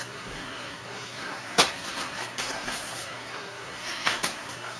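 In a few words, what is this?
footsteps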